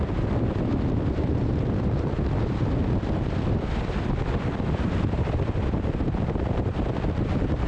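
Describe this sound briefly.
Wind buffeting the microphone aboard a ship at sea, a steady low rush, with the wash of choppy open water beneath it.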